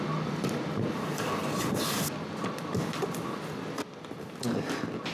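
Handling noises from a cardboard shipping box being moved: scattered light knocks and clicks, with a short rustle about two seconds in.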